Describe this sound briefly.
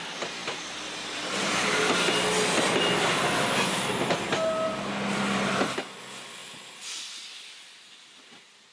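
PESA SA134 diesel railcar passing close by: engine hum and wheel-on-rail rumble building to a loud peak, with a few short high squeaks from the wheels.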